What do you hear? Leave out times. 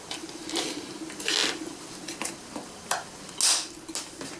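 Small metal hardware clicking and tapping as bolts are handled and pushed through an aluminium antenna panel and its mounting bar, in scattered light knocks and rustles.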